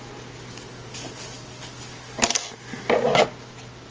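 Metal scissors clinking twice, sharp and bright, as they are picked up, followed by a short rustle of handling against the yarn.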